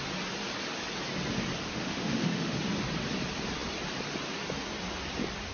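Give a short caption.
Rushing floodwater and heavy rain, a steady noisy roar, with the water churned and splashing as a car ploughs through the flooded street.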